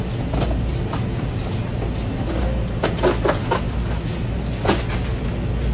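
Cardboard product boxes being handled and set against plastic stocking crates: a few light knocks and rustles, a cluster of them about three seconds in and another near the end, over a steady low hum.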